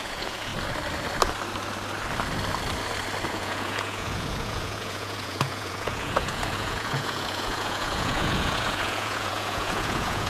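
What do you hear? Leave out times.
Water pouring over the edge of a concrete tank and splashing onto rocks in a steady rush, with the Honda Africa Twin's parallel-twin engine idling low underneath. A few small clicks sound through it.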